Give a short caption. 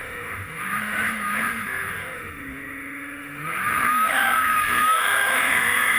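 Snowmobile engine running under a rider in powder, its note rising and falling with the throttle.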